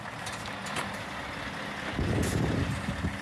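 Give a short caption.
Scania R580's V8 diesel engine running as the tractor unit drives by.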